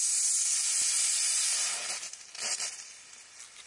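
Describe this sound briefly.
Loud hiss from the cooking pan.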